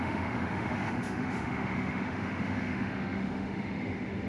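Diesel engine of a double-decker intercity coach running as the coach drives off, a steady low drone.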